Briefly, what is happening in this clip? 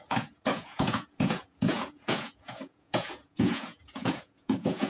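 Plastic spatula stirring and scraping a thick detergent paste in a plastic basin.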